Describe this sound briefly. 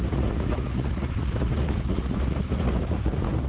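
Wind buffeting the microphone, a steady low rumble throughout.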